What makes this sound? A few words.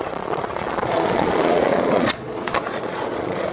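skateboard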